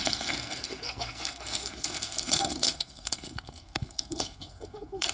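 Dry twigs and leaves crackling and snapping as they are picked up by hand from stony ground, in an irregular run of sharp cracks and rustles, loudest about two and a half seconds in.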